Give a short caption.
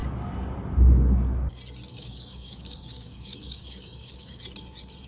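A low thump.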